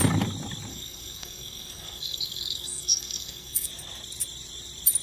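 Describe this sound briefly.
Outdoor ambience: insects buzzing steadily.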